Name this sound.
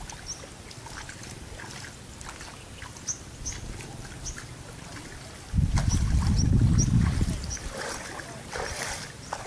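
water sloshing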